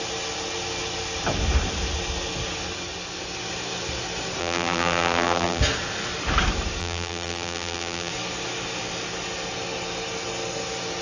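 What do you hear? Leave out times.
Mori Seiki MT-1500SZ CNC turn-mill center running.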